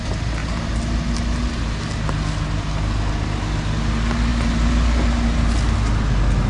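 2022 Toyota Tundra pickup's engine running at low speed as the truck crawls over rocky ground, a steady low hum that slowly grows louder, with a few faint clicks.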